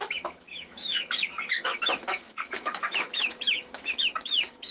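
Chickens clucking close by: a busy run of short, high, overlapping clucks, several a second.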